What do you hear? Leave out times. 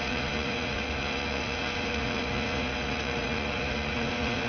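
TIG welding arc on steel, a steady electric hum with a hiss, holding unchanged without a break.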